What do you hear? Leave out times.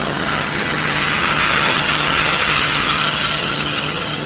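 Battery-powered Thomas & Friends toy engines Rosie and Nia running around plastic track, their small motors and gears making a steady whir.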